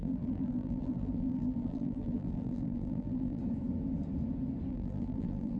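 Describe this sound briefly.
Steady low rumble and hum of an open-top sightseeing vehicle under way, heard from its open upper deck.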